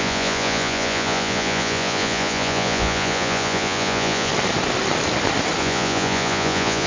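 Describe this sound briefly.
Heavy rain pouring steadily on a tarp canopy and the waterlogged ground around it.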